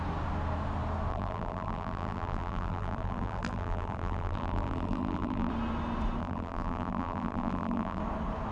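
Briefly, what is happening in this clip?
Motor vehicle engine and road noise, a steady rumble with an engine tone that rises and falls now and then.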